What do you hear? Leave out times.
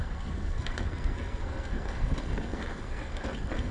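Trek Fuel EX 7 full-suspension mountain bike riding a dirt and sand trail: tyres rolling, with the bike rattling and a few sharp clicks, and wind buffeting the action-camera microphone.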